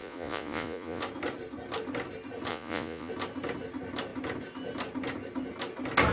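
4 hp Domestic hit-and-miss gas engine running, coasting between firings with a steady light clicking of its mechanism, about three to four clicks a second, over a low hum. It fires once, louder, near the end.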